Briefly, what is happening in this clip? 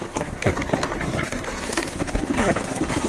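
Electric mountain bike ridden along a rough, stony trail: tyres rolling over stones and gravel and the bike rattling over the bumps, a steady noisy rush dotted with many small knocks.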